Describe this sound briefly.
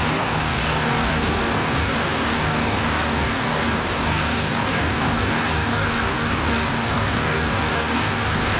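Speedboat engines running at speed, a steady loud drone with a low hum, mixed with rushing wind and water spray from the hull cutting through the sea, heard from inside the passenger cabin.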